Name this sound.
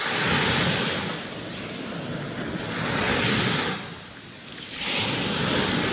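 ocean waves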